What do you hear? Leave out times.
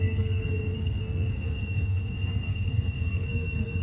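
A train rolling through a tight curve, its wheel flanges squealing against the rails in steady high-pitched tones over the low rumble of the cars.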